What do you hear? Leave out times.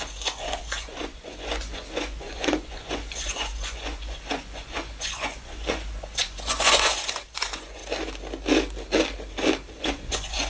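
Close-miked biting and chewing of compacted white shaved ice, a dense, irregular crunching and crackling.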